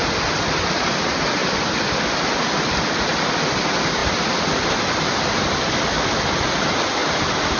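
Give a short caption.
A small creek waterfall, about 16 ft in two tiers, rushing steadily into its plunge pool.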